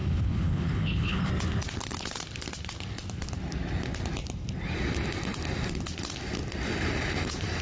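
Standard 'Crackling King' anar (crackling ground fountain firework) burning, its spray hissing as it goes. From about two seconds in it throws off rapid, sharp crackling pops, densest just after they start and scattered after that, with a good amount of crackling overall.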